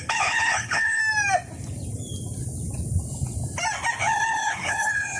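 A rooster crowing twice, one crow at the start and another about three and a half seconds in, each ending with a falling tail, over a steady high hiss.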